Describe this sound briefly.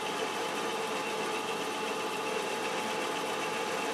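Metal lathe running under power while turning down a small steel tube in a four-jaw chuck.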